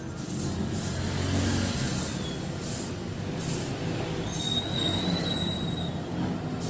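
Gravity-feed spray gun hissing with compressed air in repeated trigger pulls, about a second each, as a coat of primer is sprayed onto motorcycle parts, over a low steady drone.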